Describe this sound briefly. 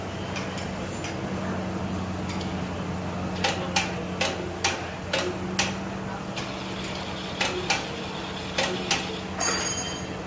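Tools knocking and clanking on metal during tank maintenance work.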